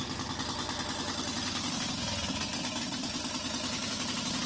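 Duromax 440cc single-cylinder engine on a go-kart, running steadily at its first startup after being fitted with a performance cam and a Mikuni 36mm flat-slide carburettor.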